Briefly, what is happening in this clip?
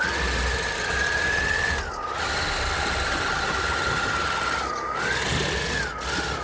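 Whine of the brushless electric motors in a custom 6x6 tracked RC truck pushing snow with a plow, holding a steady pitch and rising briefly several times as the throttle is worked, over a steady hiss.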